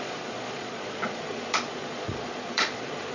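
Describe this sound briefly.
Rotini pasta being mixed with shredded cheese by hand in a ceramic bowl: about six sharp clinks and knocks against the bowl.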